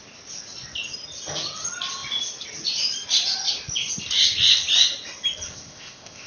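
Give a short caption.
Oriental magpie-robin bathing in a shallow metal birdbath: quick flutters of its wings splashing the water, mixed with short bird chirps.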